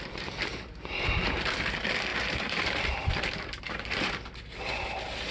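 Plastic bag crinkling and rustling as it is handled and opened, with many small crackles throughout.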